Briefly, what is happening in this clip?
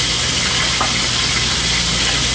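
Bone-in pork loin searing in its own rendered fat in a hot pan, sizzling steadily as the meat browns and is sealed. A couple of faint clicks come through it.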